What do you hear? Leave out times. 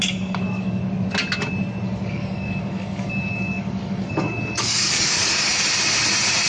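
Assist gas hissing loudly from the nozzle of a 1 kW fiber laser cutting head as it cuts 3 mm brass, broken by brief dips as the head moves between cuts.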